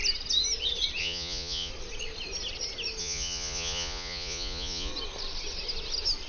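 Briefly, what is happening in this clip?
Dawn chorus of many songbirds singing and calling at once: dense chirps, whistles and rapid trills, over a low rumble.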